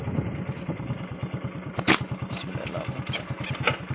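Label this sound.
motorcycle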